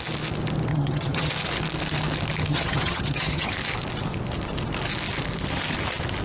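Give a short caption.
A plastic courier mailer bag crinkling and rustling as hands handle it, in irregular crackles with many sharp clicks.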